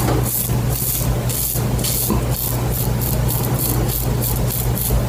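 Razorock Stealth slant safety razor scraping through lathered stubble in short, faint strokes, about two or three a second.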